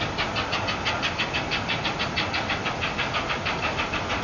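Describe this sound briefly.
Exmoor-built 12¼-inch gauge miniature steam locomotive approaching, its exhaust beating in a quick, even rhythm that grows slightly louder as it comes closer.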